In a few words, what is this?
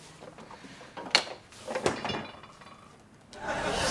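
audience laughter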